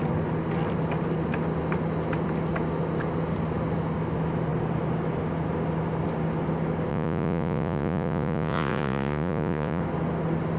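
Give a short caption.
A steady low hum throughout.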